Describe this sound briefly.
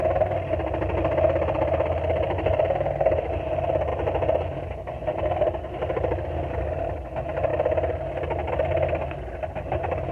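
Porter Cable scroll saw running steadily, its reciprocating blade cutting through quarter-inch MDF as the piece is turned along a curve.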